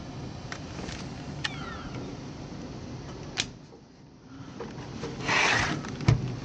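A Dell Latitude C600 laptop's lid snapping shut with a sharp click about halfway through, then the laptop being grabbed and turned over on a desk: a loud scrape followed by a few knocks as it is set down.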